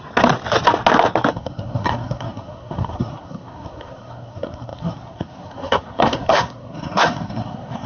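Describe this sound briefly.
Skateboard wheels rolling on concrete.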